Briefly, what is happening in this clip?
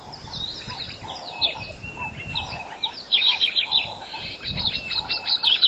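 Wild birds chirping and calling.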